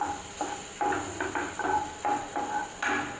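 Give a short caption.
Wooden spatula stirring melting butter in a non-stick kadhai.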